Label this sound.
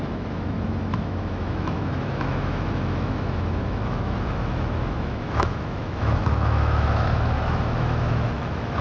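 traffic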